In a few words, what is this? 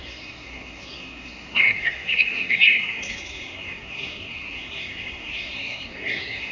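bird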